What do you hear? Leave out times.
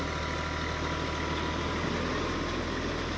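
John Deere 5310 tractor's three-cylinder diesel engine running steadily while it drives the hydraulics that lift a loaded high-dump sugarcane trolley bin.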